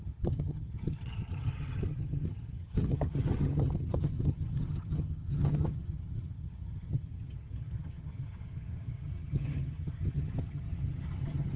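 Wind buffeting the microphone over the faint, distant engine of a pickup truck backing down a steep sand hill.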